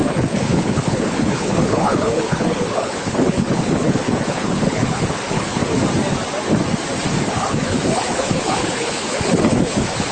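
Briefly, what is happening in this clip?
Ocean surf breaking on a rocky shore, a steady wash of water, with wind blowing on the microphone and voices of people in the background.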